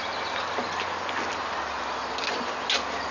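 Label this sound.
birds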